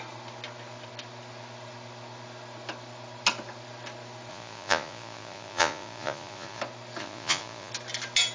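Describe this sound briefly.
Steady low hum, with scattered sharp clicks and metallic clinks of a screwdriver and loose screws being worked on a window air conditioner's control panel.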